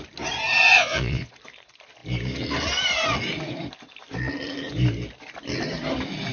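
A group of young pigs squealing and grunting in short bursts as they crowd and jostle at a feeding trough.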